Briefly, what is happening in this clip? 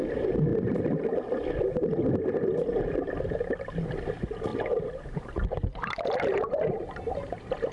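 Water gurgling and sloshing right at the microphone, loud and uneven.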